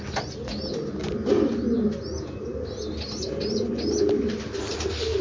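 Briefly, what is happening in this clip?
Many domestic racing pigeons cooing at once in a loft, a steady overlapping murmur of low rolling coos.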